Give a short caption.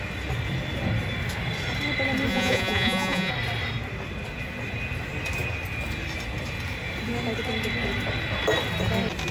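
Steady low rumble with a high whine, like jet airliner cabin noise played over a hall's sound system, under murmuring audience voices.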